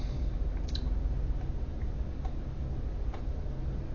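A few light computer mouse clicks: a quick pair about a second in, then two single clicks further on, over a steady low hum.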